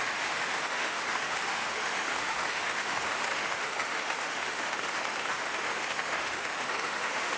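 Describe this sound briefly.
Large audience applauding steadily, a dense, continuous clapping that neither builds nor fades.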